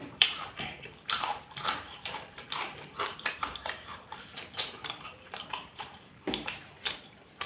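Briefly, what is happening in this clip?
Close-up chewing and mouth sounds of people eating rice by hand, with crunching of fried crackers (kerupuk) and fingers picking rice off a wooden board. There are many short clicks and crunches.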